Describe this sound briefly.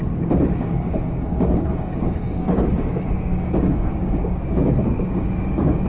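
Meitetsu 1000 series 'Panorama Super' electric train running, heard from inside the car: the traction motor whine rises steadily in pitch as the train gathers speed, over a low rumble and irregular clacks of the wheels over rail joints.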